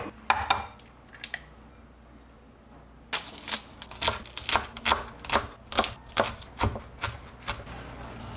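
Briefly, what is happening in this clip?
Knife chopping fresh chives on a wooden cutting board.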